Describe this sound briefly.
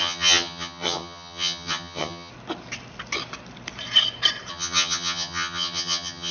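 Metal fork stirring a flour-and-warm-water mix in a mixing bowl as it comes together into frybread dough, with rapid, irregular scrapes and clicks of the fork against the bowl.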